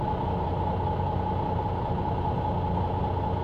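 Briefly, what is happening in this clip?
Mercedes-Benz Citaro C2 LE bus heard from inside the cabin at the rear: its diesel engine and drivetrain running steadily, a low hum with a constant whine over it that holds the same pitch throughout.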